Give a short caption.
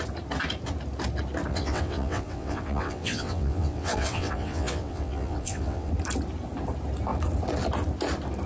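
A person chewing food close to the microphone: an irregular run of sharp mouth clicks and smacks.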